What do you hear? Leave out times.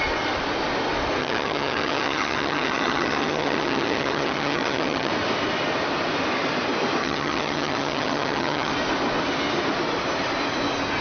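Long CSX intermodal freight train's empty well cars and flatcars rolling past, wheels clattering over rail joints with some faint wheel squeal.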